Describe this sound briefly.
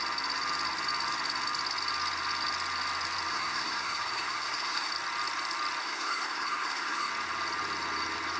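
Sieg SX2P mini mill running.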